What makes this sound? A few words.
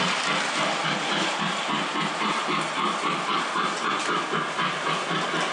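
model train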